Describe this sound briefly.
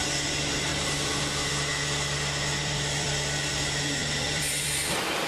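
MX700-1200 vacuum forming machine running: a loud, steady mechanical hum over a continuous rushing noise.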